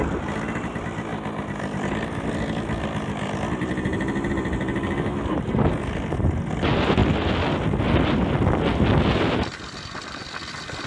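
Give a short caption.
Small Suzuki motorcycle's engine running while riding, with heavy wind noise on the microphone.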